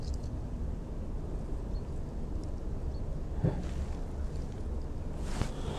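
Wind buffeting the microphone: a steady low rumble, with a couple of faint clicks of handling late on.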